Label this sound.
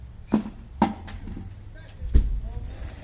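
mortar tub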